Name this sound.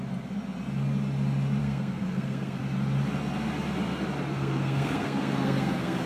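tractor engine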